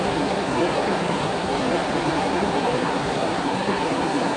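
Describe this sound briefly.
Tall waterfall plunging down a rock face, a steady, deep rush of falling water that does not change.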